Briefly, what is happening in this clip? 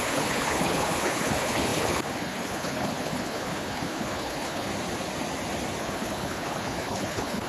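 Clear, shallow mountain stream rushing steadily over stones and small cascades.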